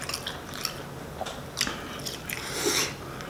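A person chewing food from a crawfish boil, with small wet mouth clicks and smacks and a louder wet smack about two and a half seconds in.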